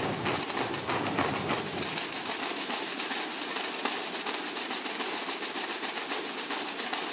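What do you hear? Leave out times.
A large drum corps of snare drums and bass drums playing together in a fast, dense, continuous rhythm.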